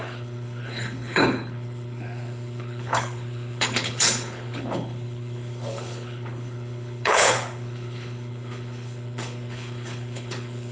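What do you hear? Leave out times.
Irregular metallic clanks and knocks as a steel bar is handled and set in a lathe's four-jaw chuck.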